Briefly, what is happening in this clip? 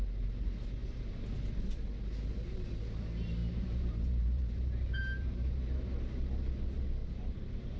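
Diesel bus engine and road noise heard from inside a moving double-decker bus: a loud, steady low rumble that swells and eases as the bus pulls away and slows.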